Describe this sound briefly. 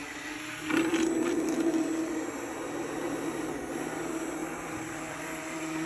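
Cuisinart immersion blender running in a pot of cooked apples, puréeing the soft chunks with a steady whirring hum.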